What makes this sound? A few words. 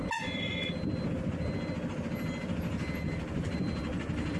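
road traffic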